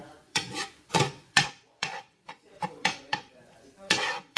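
Spatula knocking and scraping against a frying pan while scrambled eggs are stirred and broken up: irregular clacks, about two or three a second.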